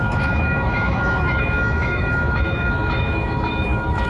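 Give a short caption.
Railroad crossing warning bell ringing steadily while the crossing lights flash and the gates are down, over a low rumble.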